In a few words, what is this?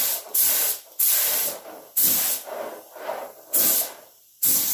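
spray gun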